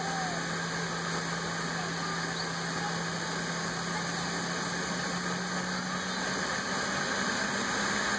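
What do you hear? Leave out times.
Airliner jet engines at low taxi power, heard inside the passenger cabin as the plane taxis.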